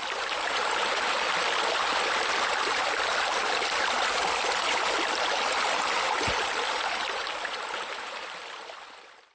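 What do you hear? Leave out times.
Steady running water, a continuous splashing flow.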